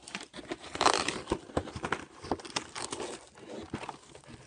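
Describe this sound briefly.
Packaging being torn, crinkled and handled as a cardboard trading-card collection box with a clear plastic tray is opened.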